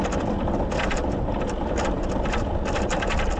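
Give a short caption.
Bicycle riding along a park road: a steady rolling rumble with a faint hum, and frequent irregular clicks and rattles from the bike over bumps.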